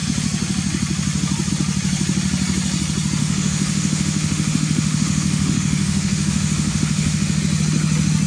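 A small engine running steadily at an even speed, with a fast, regular pulsing beat.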